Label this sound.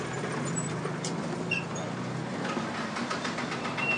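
vehicle engine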